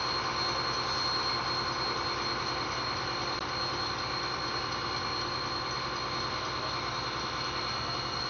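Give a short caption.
Narrow-gauge steam locomotive No. 152 running slowly toward the camera and past, pulling its coaches. It makes a steady mix of rumble and hiss without separate chuffs.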